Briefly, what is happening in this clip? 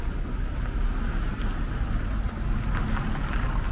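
Road traffic passing on a wet, slushy avenue: steady tyre noise and engine rumble.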